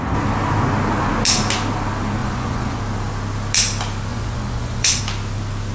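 Bonsai scissors snipping shoots off a shinpaku juniper: four crisp snips, spaced a second or two apart.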